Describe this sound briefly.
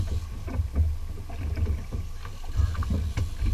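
Wind and water noise aboard a small fishing boat at sea: a steady, uneven low rumble, broken by scattered sharp knocks.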